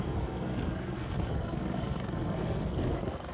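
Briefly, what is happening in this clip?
Twin-turbine Bell 430 helicopter hovering close by and flying off low, its rotor and engines loud, with rotor wash buffeting the microphone.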